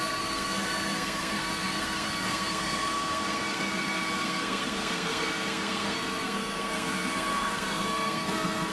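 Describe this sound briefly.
Mi-2 helicopter's twin GTD-350 turboshaft engines and rotor running steadily, heard inside the cockpit: a constant loud rush with a high turbine whine.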